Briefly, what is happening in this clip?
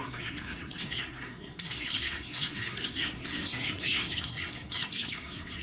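A flock of caged budgerigars chattering: a dense, continuous stream of short high chirps and squawks.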